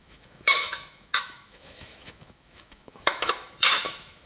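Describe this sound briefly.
A spoon clinking and scraping against a frying pan as leek and tempeh are knocked out into a quiche tin: a handful of separate sharp clinks.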